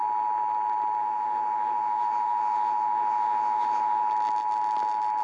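Emergency Alert System two-tone attention signal, a steady loud dual-pitch tone, heard through an AM radio's speaker; it cuts off abruptly near the end. It signals an incoming tornado warning broadcast.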